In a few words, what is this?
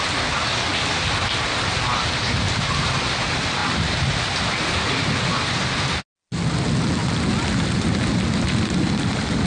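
rain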